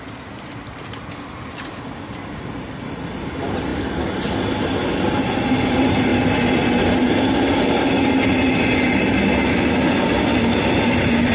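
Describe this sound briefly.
Electric double-deck regional push-pull train passing close by.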